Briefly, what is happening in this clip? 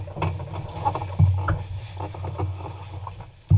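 Inside a stripped rally car's cabin, a driver unbuckles his harness and climbs out of the seat: irregular clunks, rattles and knocks of buckles, body and helmet against the seat and roll cage.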